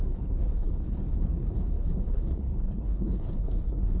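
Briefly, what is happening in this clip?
Car cabin noise while driving: a steady low rumble of engine and tyres on the road, heard from inside the car.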